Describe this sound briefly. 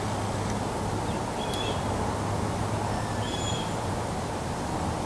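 A crow pecking at food in a plastic dish: a couple of sharp beak taps, over a steady low outdoor hum, with three short high bird chirps spread through.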